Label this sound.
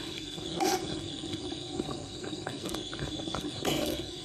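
dishes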